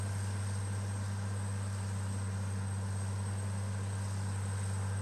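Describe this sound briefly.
Diesel engine of a GAME Equipment 95ATX four-wheel-drive tractor running steadily as it tows a pull-type earthmoving scraper, a deep even drone with a thin high whine above it.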